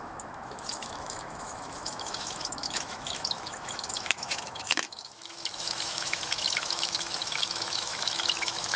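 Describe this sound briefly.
Hot oil in a steel pan sizzling and crackling around onion pieces frying over a charcoal fire.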